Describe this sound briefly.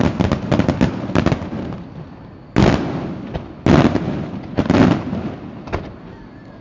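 Aerial firework shells bursting.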